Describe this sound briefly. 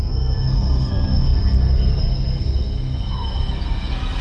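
Atmospheric documentary soundtrack.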